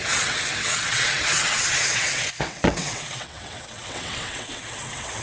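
King trumpet mushrooms sizzling as they brown in hot olive oil in a stainless steel frying pan. There is a click about halfway through, after which the sizzle is quieter.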